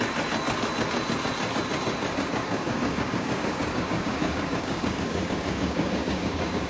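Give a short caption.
Copper wire braiding machines running: a steady, rapid metallic clatter from the bobbin carriers weaving tinned copper wire into flat braid.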